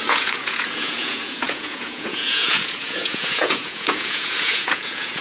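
Footsteps and handling noise inside a small camper van: scattered soft knocks, clicks and rustles at an irregular pace.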